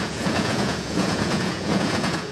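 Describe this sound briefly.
Freight train of covered hopper cars crossing a railroad diamond at speed: the steel wheels pound over the crossing rails in a loud, steady, rapid clickety-clack, the impacts coming in evenly repeating groups as each car's trucks pass.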